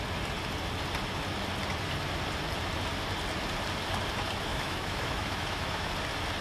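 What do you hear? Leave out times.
Steady rain falling.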